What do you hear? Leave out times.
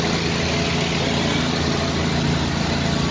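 Transit bus engines running as the buses drive slowly past, a steady low drone.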